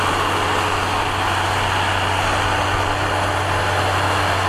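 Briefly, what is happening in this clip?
John Deere farm tractor's diesel engine running steadily under load, pulling a disc harrow through dry soil: a constant low engine drone over a dense rushing noise.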